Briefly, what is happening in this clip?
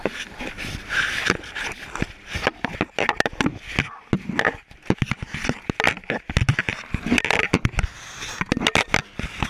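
Washing machine drum tumbling a GoPro with wet laundry, heard from the camera itself: rapid knocks and clatter with water sloshing.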